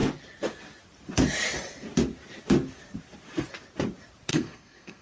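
A run of light thumps and taps at uneven spacing, roughly two a second, from a person moving about a small room.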